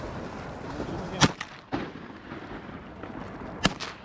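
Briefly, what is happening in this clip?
Shotgun shots.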